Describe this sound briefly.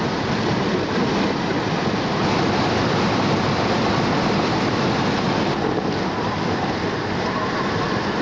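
Steady road noise inside a vehicle cruising at freeway speed: tyre and wind noise with the engine underneath.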